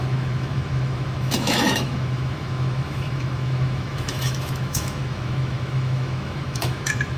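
Light clicks and a short rattle from a glass chili sauce bottle being handled, its cap twisted off and then back on after pouring, over a steady low hum.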